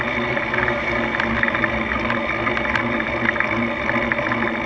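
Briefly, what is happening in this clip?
Road traffic heard from a moving bicycle.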